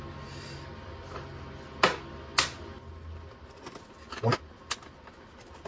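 Scattered sharp clicks and light knocks of a screwdriver and metal hardware as Torx bolts are worked loose at the hinge of a hard motorcycle saddlebag lid, about five in all, over a low steady hum.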